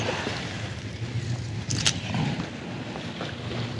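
Wind buffeting the microphone at the waterside over a steady low hum, with one sharp click about two seconds in.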